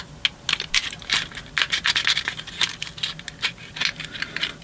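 Irregular small clicks and scrapes of hard plastic parts and a metal screwdriver as a plug-in timer's circuit board assembly is prised out of its plastic case, with one sharp, louder click about a second in.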